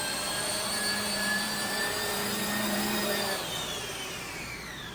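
Small electric motors of a JJRC Dusk toy RC helicopter whining steadily as it comes in to land, then spinning down with a falling pitch after it touches down, about three and a half seconds in.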